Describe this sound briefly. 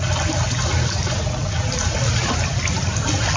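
Water lapping and trickling around a monkey swimming through a pool with a baby clinging to it.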